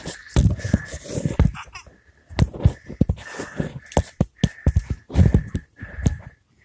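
Tree branches rustling and knocking against a handheld phone as the person filming climbs up into a tree: a quick, irregular run of bumps and crackles.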